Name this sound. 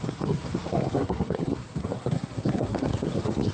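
voices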